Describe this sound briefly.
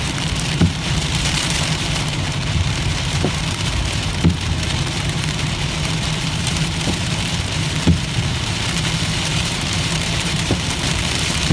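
Inside a car driving in heavy rain: a steady low rumble of road and engine noise with rain hissing on the windshield.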